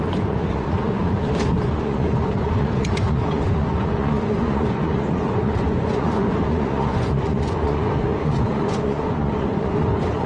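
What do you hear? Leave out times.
Riding noise of a Surly Bridge Club bicycle picked up by a GoPro: a steady hum with a constant tone, and scattered short clicks and rattles.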